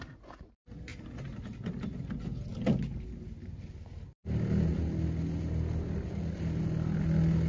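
An engine running steadily from about halfway in, after a quieter stretch of low noise with one sharp knock; the sound cuts out briefly twice.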